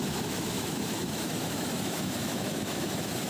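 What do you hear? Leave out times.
Heavy rain pouring down: a loud, steady rush of downpour noise with no break.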